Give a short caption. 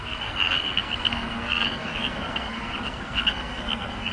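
A chorus of frogs calling, a dense fast-pulsing trill, over a low steady rumble.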